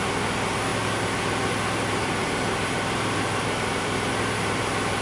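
A 2002 Pontiac Grand Prix GT's 3800 Series II V6 idling, heard from inside the cabin as a steady, even noise with a low hum. This is the rough idle the owner describes, bogging down about once a second, though no distinct dips show here.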